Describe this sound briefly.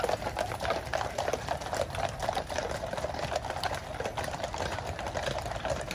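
Hooves of many cavalry horses walking on a paved road, a dense, steady clatter of overlapping clip-clops.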